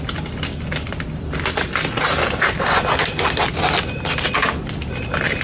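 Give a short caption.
Plastic and paper sterile supply packaging crinkling and rustling in irregular bursts of crackles as a pouch is handled and an item is pulled out of it.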